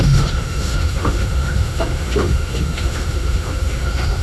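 Water splashing and trickling over a steady low rumble, with scattered light knocks and a thump about a quarter second in and another near the end.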